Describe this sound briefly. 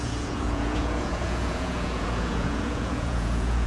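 Street traffic.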